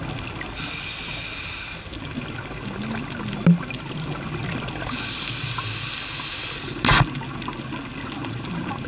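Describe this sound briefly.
Scuba diver breathing through a regulator underwater.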